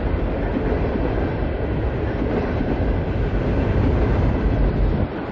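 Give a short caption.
Freight cars of a long CSX freight train rolling past close by, with steady wheel-on-rail noise.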